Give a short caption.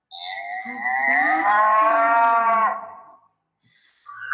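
Recorded domestic cow mooing: four long, low calls, the first the longest.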